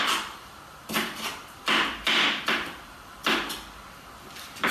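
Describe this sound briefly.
Kitchen knife chopping tomatoes on a wooden cutting board.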